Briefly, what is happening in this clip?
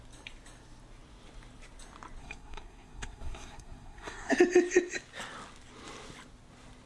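French bulldog puppy mouthing and licking at liquid dewormer squirted from an oral syringe into its mouth, with small wet clicks and smacks.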